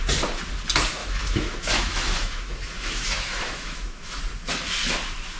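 Footsteps of people walking along a wooden-floored hallway: irregular soft steps about twice a second, with light rustling.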